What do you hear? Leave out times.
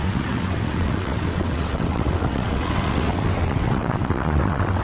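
Riding a motor scooter through road traffic: wind rushes over the microphone while the scooter's small engine runs steadily underneath, and the noise grows a little louder as it picks up speed.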